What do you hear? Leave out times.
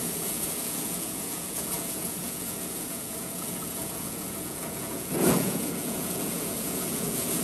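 Tractor-driven maize sheller running steadily as dried cobs are threshed.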